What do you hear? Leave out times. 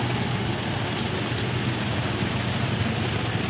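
Steady low engine-like hum with a constant background hiss, unchanging throughout, with a few faint clicks.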